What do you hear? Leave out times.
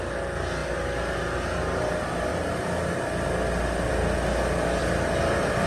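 Semi-hermetic refrigeration compressors on a supermarket rack running with a steady mechanical hum that grows slowly louder.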